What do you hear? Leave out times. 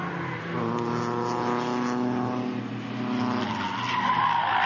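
Cars drifting round a race circuit: engines revving, their pitch repeatedly climbing and dropping.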